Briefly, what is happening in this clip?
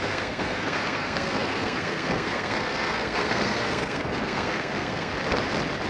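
Wind rushing over the microphone of an action camera on a BMW F800GS motorcycle riding at road speed, with the engine and tyre noise underneath.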